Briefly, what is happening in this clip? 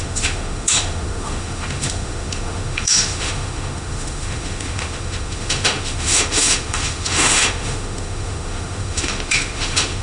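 Biting into and chewing a loaded bacon cheeseburger, with scattered sharp clicks and crunches.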